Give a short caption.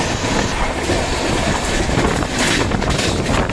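A moving passenger train heard from its open doorway: the coach makes a loud, steady running noise on the track.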